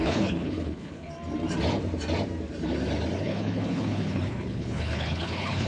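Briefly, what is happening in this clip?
Dune buggy engine revving up.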